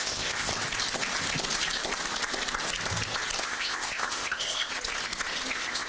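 Audience applauding steadily in a function room.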